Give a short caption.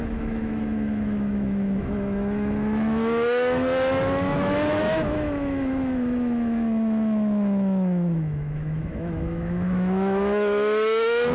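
2013 Triumph Daytona 675's three-cylinder engine at racing pace, heard from on the bike.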